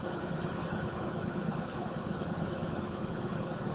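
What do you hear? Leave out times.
Steady hum of running machinery with a fast low flutter.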